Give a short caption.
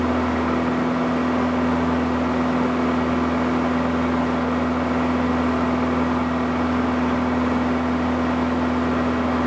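Morane-Saulnier MS.880B Rallye's four-cylinder piston engine and propeller running steadily at take-off power through rotation and the initial climb, heard from inside the cockpit as a loud even drone with air rushing through the cabin.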